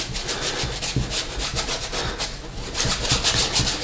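Paintbrush scrubbing thin acrylic paint onto a canvas in quick repeated back-and-forth strokes, a dry rubbing sound.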